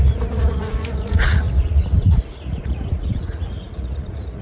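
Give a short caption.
Outdoor ambience: small birds chirping again and again over a steady low rumble.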